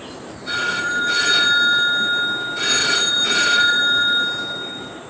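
Phone ringing during an outgoing call: a repeating double ring in steady high tones. It starts about half a second in, sounds twice in full, and begins a third time near the end.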